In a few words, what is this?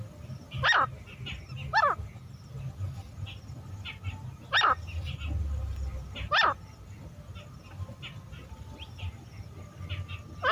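grey francolin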